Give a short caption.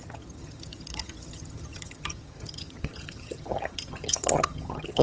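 Close-miked drinking of cider, a carbonated Korean lemon-lime soda, from a glass.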